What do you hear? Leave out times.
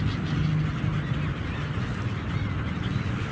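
A flock of gulls calling in short squeals over a steady low engine drone and a constant rushing noise, heard from a boat.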